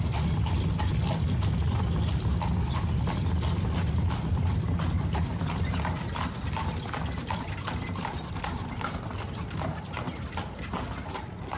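Carriage horse's hooves clip-clopping steadily on cobblestones, with a low rumble of the carriage wheels rolling over the cobbles underneath that eases off in the second half.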